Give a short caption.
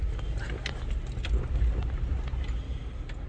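Off-road vehicle jolting slowly over a rough dirt trail, heard from inside the cabin: a steady low rumble of engine and tyres with frequent clicking and rattling knocks.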